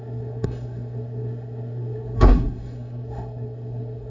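A steady low room hum with a faint high tone over it, broken by a sharp click about half a second in and a loud, dull thump a little after two seconds, followed by a few faint rustles.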